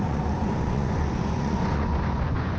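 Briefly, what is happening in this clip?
Go-kart running on an indoor track, heard from the onboard camera.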